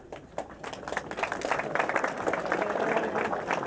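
Small crowd applauding, starting thin and swelling to steady clapping about a second in.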